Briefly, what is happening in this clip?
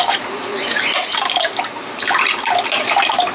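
Diluted liquid rennet poured in a thin stream into a stainless steel pot of warm milk while a spoon stirs it round. The liquid splashes, and the spoon makes irregular scrapes and clinks against the pot.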